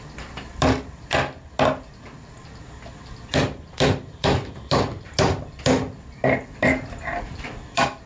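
Hammer driving a nail into the pine side of a wooden five-frame nuc hive box: three blows, a short pause, then a steady run of blows about two a second.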